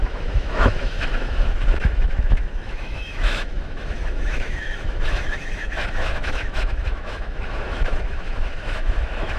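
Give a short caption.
Surf washing and breaking, with wind buffeting the microphone as a low rumble, and a steady run of fine ticks and rattles from a large spinning reel being cranked.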